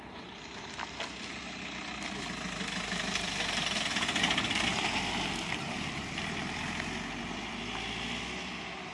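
Toyota Hilux pickup truck driving past close by, its engine and tyre noise rising to a peak about halfway through and then fading away.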